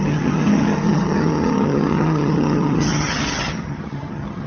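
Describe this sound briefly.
Pit-lane noise around a Mercedes-AMG GT3 race car during a pit stop.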